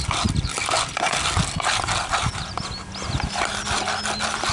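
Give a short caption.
Wooden chopsticks stirring raw rice in oil inside an aluminium mess tin: a rapid, uneven run of clicks and scrapes as the chopsticks knock against the tin and the grains shift.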